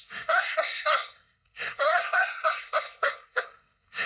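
A person laughing heartily in quick repeated bursts, in two fits with a short break about one and a half seconds in.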